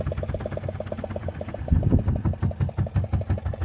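Fishing boat's engine running at idle, a steady rapid chugging of about nine beats a second, with a brief louder low surge about two seconds in.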